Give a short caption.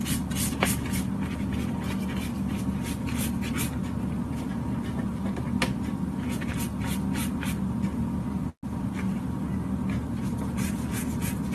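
Paintbrush strokes brushing and scratching across sketchbook paper in short clusters, over a steady low hum.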